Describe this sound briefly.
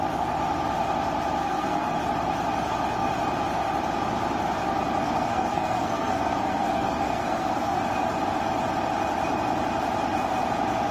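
Mercedes-Benz 366T six-cylinder turbo-diesel from a Unimog 416 running steadily under load on an engine dynamometer.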